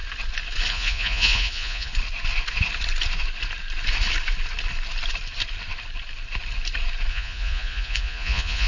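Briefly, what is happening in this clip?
Mountain bike clattering down a rocky trail: tyres grinding over loose stones and the bike knocking over rocks, with wind buffeting the microphone in a steady low rumble.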